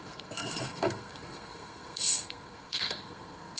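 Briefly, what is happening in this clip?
Scattered clicks and knocks of tableware being handled during a meal: an aluminium beer can picked up and set down on a wooden table among bowls and plates.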